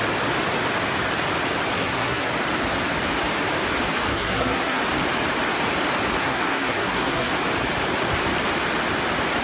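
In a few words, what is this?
river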